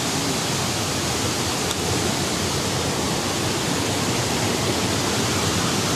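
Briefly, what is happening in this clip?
Steady, unbroken rush of a waterfall.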